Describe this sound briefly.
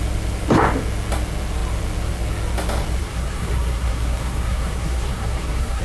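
Steady low background hum.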